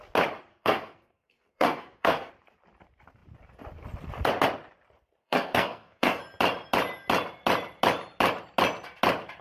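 Handgun shots fired outdoors: a few pairs of shots with short pauses between them, then, after a gap of a couple of seconds, a fast string of about a dozen shots at roughly three a second.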